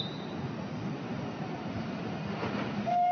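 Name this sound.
steam locomotive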